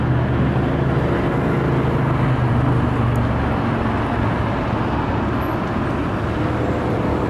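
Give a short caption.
Sky Fox news helicopter hovering, its rotor and turbine a steady drone mixed with road traffic noise.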